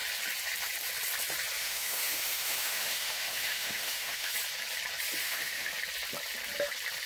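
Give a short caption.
Whole fish frying in hot oil in a wok, a steady loud sizzle.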